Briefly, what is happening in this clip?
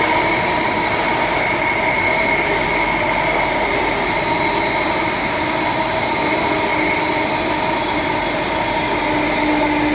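Alstom C830 Circle Line metro train heard from inside the passenger car while running through a tunnel: a steady rumble of wheels on rail with several held hum tones from the drive.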